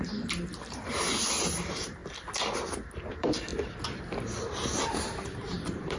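Close-up eating sounds: chewing, lip smacks and wet mouth noises of rice with curry eaten by hand, with a sharp smack about three and a half seconds in, the loudest sound.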